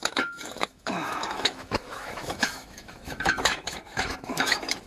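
Steel square tubing clinking, knocking and scraping metal on metal as a bearing-ended inner tube is slid into a larger square tube. Irregular sharp knocks and clicks, with short scraping stretches between.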